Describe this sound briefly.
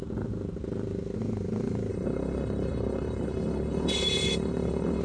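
Two single-cylinder 150 cc motorcycles, a Yamaha Vixion and a Honda CB150R, idling side by side at a drag start.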